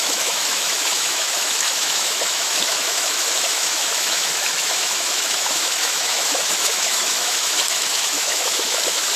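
Shallow rocky stream flowing steadily, its water running over stones in an even, unbroken rush.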